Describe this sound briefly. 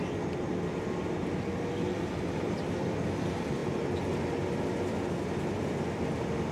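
CLAAS Lexion 7500 Terra-Trac combine's Mercedes-Benz OM470 six-cylinder diesel and threshing machinery running steadily, heard from the cab.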